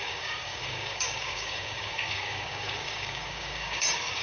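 Onion pakodas of gram-flour batter sizzling steadily as they deep-fry in oil, cooking toward light brown. Two short clinks sound, about a second in and near the end.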